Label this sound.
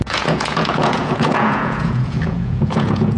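suspension parts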